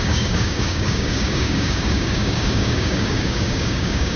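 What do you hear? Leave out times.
Union Pacific ethanol unit train's tank cars rolling past: the steady, even rumble of steel wheels on rail.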